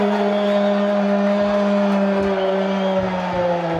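A man's long drawn-out shout on one held vowel, steady for about three and a half seconds and then dropping in pitch at the end: a commentator's extended goal cry.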